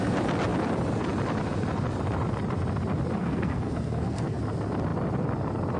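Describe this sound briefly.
Wind rushing over the microphone of a moving motorcycle, with the engine running steadily underneath.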